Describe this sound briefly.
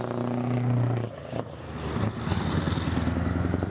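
Scania heavy trucks' diesel engines pulling away under load with a deep, steady engine note.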